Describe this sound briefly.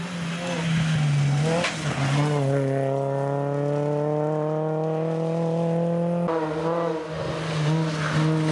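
Rally car engine at full throttle, heard from the roadside as the car pulls away along the stage. The revs climb and drop back with each quick gear change.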